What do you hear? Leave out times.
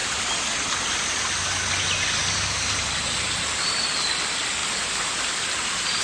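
Flowing water in a forest stream: a steady, even rush.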